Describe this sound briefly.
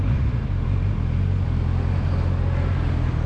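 Kawasaki Versys 1000's inline-four engine running as the motorcycle rides along a road, heard from the rider's position.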